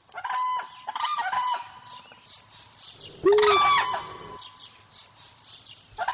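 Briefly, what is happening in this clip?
Chicken and rooster calls.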